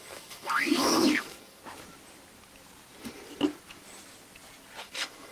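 Rubber squeegee pulled across an ink-loaded screen-printing mesh: one scraping stroke about half a second in that rises and falls in pitch, followed by a few light knocks.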